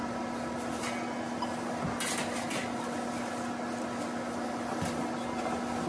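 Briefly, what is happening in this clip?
Steady hum of a running commercial speed oven, with metal clanks as its door is handled and a baking tray is slid out and set down.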